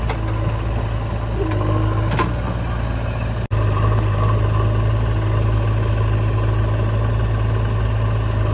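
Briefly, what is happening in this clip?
Diesel engine of a backhoe loader running steadily at work.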